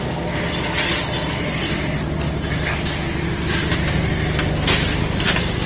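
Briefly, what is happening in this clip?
Running noise of a moving passenger train heard inside a sleeper car.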